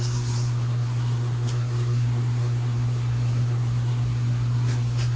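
A steady low hum, with a few faint clicks about two seconds in and again near the end.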